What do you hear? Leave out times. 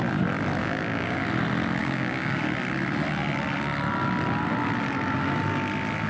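Dirt bike engines running hard around the track, pitch rising and falling as the riders open and close the throttle and shift.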